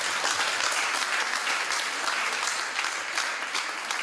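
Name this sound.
applause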